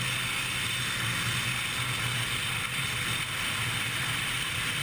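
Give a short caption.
Motorcycle at speed on the open road: loud wind rush over the camera, with the engine running steadily underneath.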